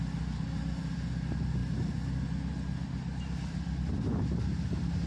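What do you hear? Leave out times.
Diesel engines of a double-ended car ferry running with a steady low drone as it pulls away from the quay.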